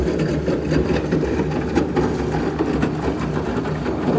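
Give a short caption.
LG front-loading washing machine in its main wash, the drum turning: a steady motor hum with water and wet laundry sloshing and tumbling.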